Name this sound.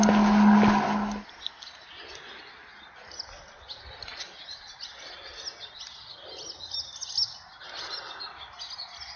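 birds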